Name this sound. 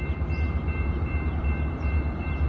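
diesel locomotive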